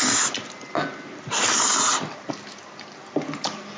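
Slurping of japchae glass noodles, two hard slurps of about half a second each, around half a second and one and a half seconds in, followed by a few faint clicks.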